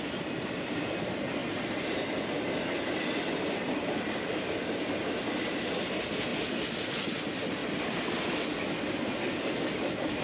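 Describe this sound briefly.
Triple Crown RoadRailer trailers rolling past on their rail bogies: a loud, steady rumble and clatter of steel wheels on rail, with short high-pitched wheel squeals now and then.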